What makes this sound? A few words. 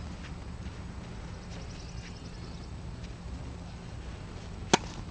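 tennis serve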